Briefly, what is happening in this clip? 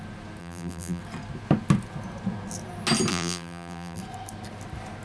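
Small clicks and metallic taps of steel tweezers against a smartphone's metal mid-frame as the battery is pried loose.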